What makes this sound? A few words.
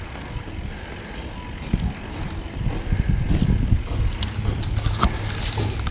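bicycle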